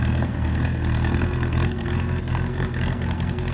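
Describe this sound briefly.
MTZ 552 tractor's diesel engine running steadily.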